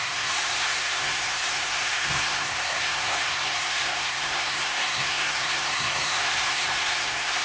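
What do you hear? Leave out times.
Blanched chwinamul (aster greens) stir-frying in a nonstick wok with a steady sizzling hiss. A wooden spatula and chopsticks toss the greens, adding a few faint soft knocks.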